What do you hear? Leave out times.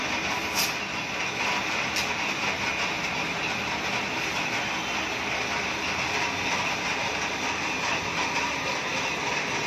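Metal lathe running, turning a long steel paper-mill shaft, with a steady mechanical whir and rattle and a faint steady whine.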